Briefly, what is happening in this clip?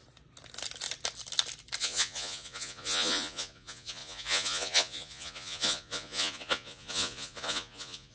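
Foil wrapper of a Topps 2023 Black & White baseball card pack being torn open and crinkled. A few faint clicks.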